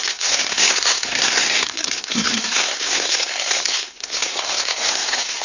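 A shiny chocolate wrapper being crinkled and torn open by hand as a mini Kit Kat Santa is unwrapped. The crackling is continuous, with a short lull about four seconds in.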